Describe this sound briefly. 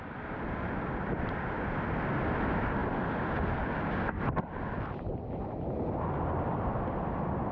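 Loud, steady rush of whitewater rapids with wind noise on the microphone.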